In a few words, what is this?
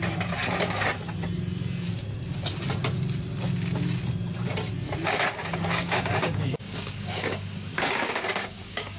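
scissors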